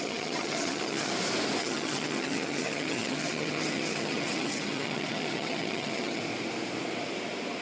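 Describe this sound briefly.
Automatic car wash's spinning cloth brushes and water spray working over the car, heard from inside the cabin.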